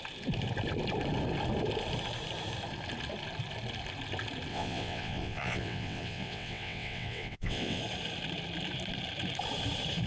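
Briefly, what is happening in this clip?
Scuba diver's breathing heard underwater.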